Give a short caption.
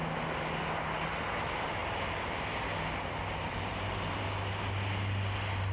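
Road traffic passing: motor vehicles go by one after another, with a steady low engine hum underneath.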